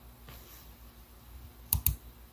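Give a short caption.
Computer mouse clicking in a quiet room.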